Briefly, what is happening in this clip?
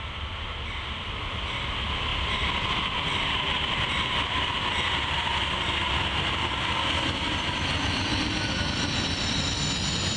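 Amtrak Silver Meteor passenger train rolling into the station and braking. The low rumble of the cars fades as it slows.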